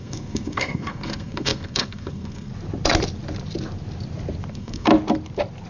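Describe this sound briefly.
Handling noise as a TIG torch's quick-connect fittings and cable are unplugged from a welding machine: scattered light clicks and knocks of metal and plastic parts.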